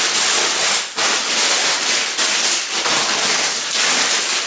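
Clear plastic polybags full of LEGO pieces crinkling as they are handled and shuffled, a continuous rustle with a couple of brief breaks.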